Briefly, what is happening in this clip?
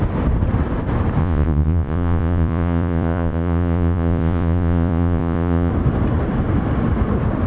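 Hurricane-force wind blowing steadily and loudly, buffeting the microphone, with small swells as gusts come through.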